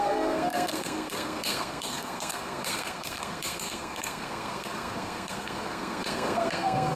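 A metal spoon clinking and tapping against a bowl and glass while scooping whipped dalgona coffee onto a drink: a run of sharp, irregular clinks.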